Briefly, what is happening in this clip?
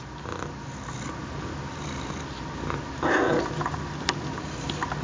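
A cat purring steadily.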